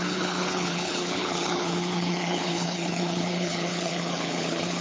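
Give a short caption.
Pro stock semi truck's diesel engine running hard under load while pulling the sled.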